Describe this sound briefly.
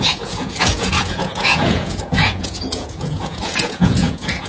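Two small dogs play-wrestling on concrete: quiet panting with an irregular run of short scuffles and clicks from their paws.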